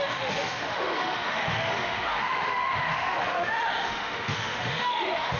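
Volleyballs being hit and bouncing on a hardwood gym floor, several thumps that echo in a large hall over a steady hum of players' and spectators' voices.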